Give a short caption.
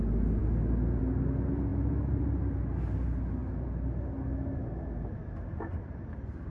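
Street traffic ambience.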